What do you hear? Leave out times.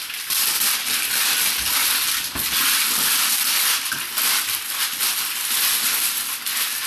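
Cardboard packaging being handled: a boxed helmet is slid out of its white cardboard outer box, with irregular scraping, rustling and sharp cardboard knocks and some crinkling of wrapping.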